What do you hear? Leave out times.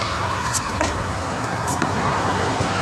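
Tennis serve and a short rally.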